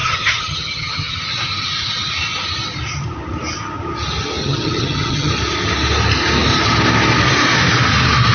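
Compressed-air blow gun hissing steadily, cutting out twice briefly about two and a half to three and a half seconds in.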